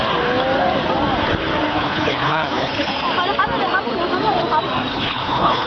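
Saab JAS 39 Gripen's Volvo RM12 jet engine running on the runway: a steady roar with a high whine that slowly falls in pitch from about halfway in, heard over crowd chatter.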